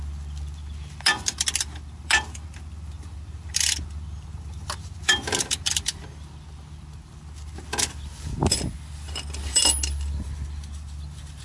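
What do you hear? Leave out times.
A spin-on oil filter is turned by hand on the engine, with a handful of sharp metallic clicks and clinks.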